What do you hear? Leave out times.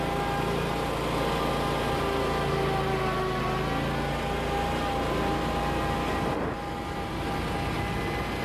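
Kawasaki FX1000V V-twin engine of a zero-turn mower running steadily at full throttle under a top-speed run.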